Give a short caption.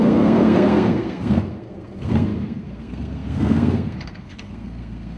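Formula Offroad car's engine revved hard under load.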